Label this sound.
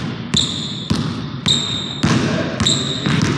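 basketball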